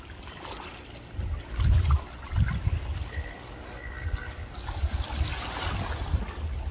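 Wind buffeting the microphone in low gusts, strongest about one and a half seconds in and again just after, over a faint wash of harbour water.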